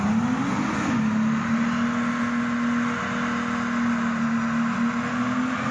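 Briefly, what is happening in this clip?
Dodge Charger doing a stationary burnout.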